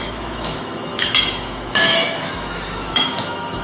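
A spoon clinking against a bowl about four times while scooping out crème fraîche, each clink ringing briefly; the loudest comes about two seconds in.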